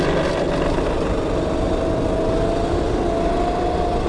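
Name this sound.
go-kart engine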